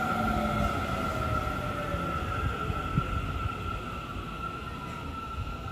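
Seibu 30000 series electric commuter train braking to a stop along the platform: a steady high whine with lower motor tones slowly falling in pitch as it slows, over the rumble of wheels on rail. The sound fades as the cars move away.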